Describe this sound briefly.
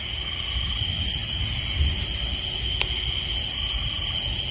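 Night insect chorus.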